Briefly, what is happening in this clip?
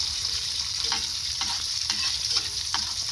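Duck egg sizzling steadily in bubbling butter in a small cast iron skillet, with a few short scrapes and taps of a metal spatula against the pan.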